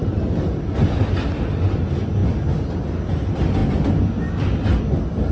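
R46 subway train running at speed, heard from inside the car: a steady low rumble of wheels on the rails, broken now and then by short clacks from the track.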